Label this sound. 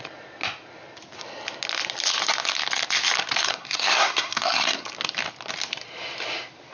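card pack wrapper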